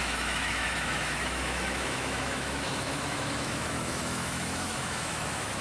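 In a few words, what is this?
bus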